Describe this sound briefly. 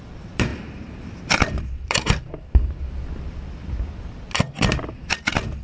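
Fireworks display: aerial shells bursting with sharp bangs.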